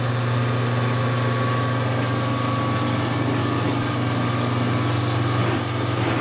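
A one-horsepower electric motor turning a General Motors power steering pump runs with a steady hum. It pumps hydraulic fluid to drive the centrifuge of a home-built biodiesel processor.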